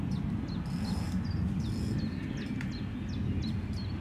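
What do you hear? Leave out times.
Steady low rumble of wind buffeting the microphone.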